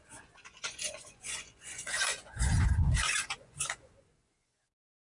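Light clicks and rubbing from a fishing rod being handled, with a dull thump about two and a half seconds in. The sound cuts out completely about a second before the end.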